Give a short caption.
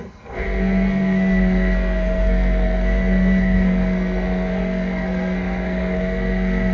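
Motor and propeller drive of an RC model container ship, picked up by a camera on its deck, running with a steady whine.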